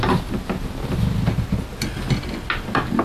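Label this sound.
hand tools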